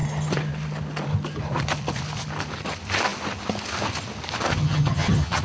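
Irregular steps tapping on the ground, with a voice faintly in the background and a low steady hum underneath.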